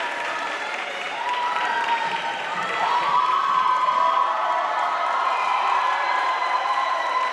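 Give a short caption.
Audience applauding and cheering, with long shrill cheers held over the clapping.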